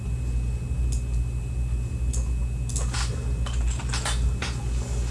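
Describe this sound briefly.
Room tone.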